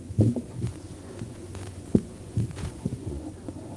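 A podium microphone being handled, giving a few soft, irregular thumps over a steady low hum from the PA.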